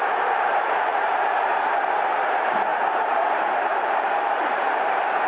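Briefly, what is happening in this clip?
Football crowd cheering and applauding a goal: a loud, steady roar of many voices and clapping.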